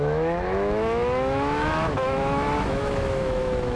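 Sportbike engine accelerating, the revs climbing steadily, with gear changes about two seconds in and just before three seconds, after which the revs ease off slowly.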